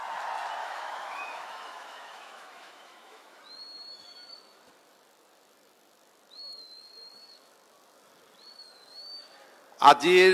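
Applause fading away over the first few seconds, then three short high whistled calls a couple of seconds apart, each rising into a held note, like a bird calling.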